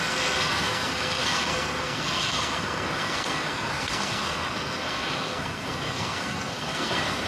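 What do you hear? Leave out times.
Steady mechanical noise of a stone-crushing plant running, with its conveyor belts carrying gravel.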